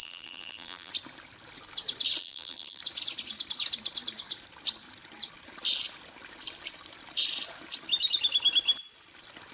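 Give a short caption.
Small songbirds singing: rapid high chirps and fast trills that follow one another almost without a break.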